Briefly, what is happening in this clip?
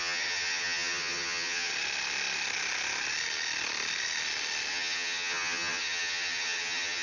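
DINSHARE cordless reciprocating saw with a wood blade running steadily as it cuts through a 1-inch wood stem, its buzz holding level throughout the cut.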